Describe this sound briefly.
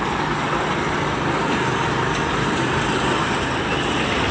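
Street traffic noise.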